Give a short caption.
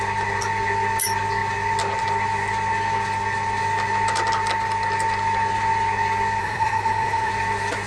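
Drill press spindle running with a steady hum.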